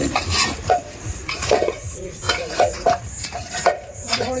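Scattered sharp clinks and knocks, about half a dozen, as a metal snake tong is worked among loose stone slabs and bricks. Crickets chirp steadily in the background.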